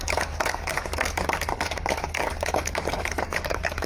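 A small group of people clapping, many quick, irregular, overlapping hand claps.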